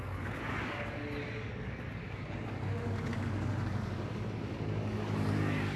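Road traffic: motor vehicles passing, with a steady low engine hum. One swell comes about a second in and a louder one about five and a half seconds in, where an engine's pitch rises as it accelerates.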